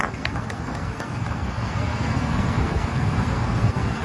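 A few scattered handclaps fading out in the first second, then a steady low rumble of outdoor background noise with faint crowd chatter.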